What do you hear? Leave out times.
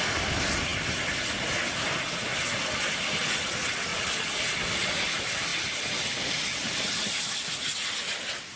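Steam locomotive working a freight train, growing steadily louder as it approaches, with hissing steam.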